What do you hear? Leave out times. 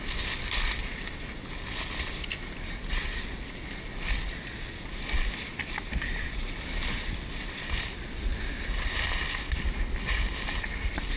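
Footsteps crunching through dry leaves and brush, with twigs and branches scraping past in an irregular rustle.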